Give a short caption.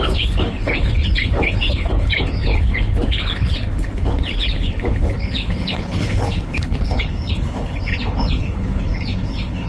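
A group of young, half-feathered chickens peeping continuously.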